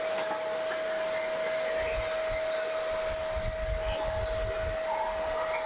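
Corded 1000-watt RedSwiss handheld vacuum cleaner running steadily through a long suction hose. It gives a constant high whine over a rush of air as it pulls dust from crevices, with a low rumble for a few seconds in the middle.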